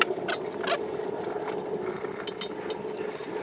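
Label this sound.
head nuts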